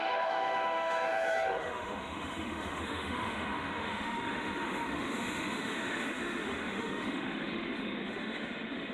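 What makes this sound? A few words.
freight train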